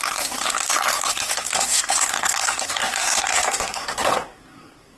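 Clear plastic packaging crinkling and crackling as hands work a small figure accessory out of it. The crackling stops abruptly about four and a half seconds in.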